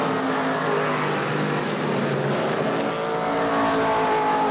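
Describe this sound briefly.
A pack of late model stock cars racing, their V8 engines running hard. Several engine notes rise and fall over one another as the cars go around the track.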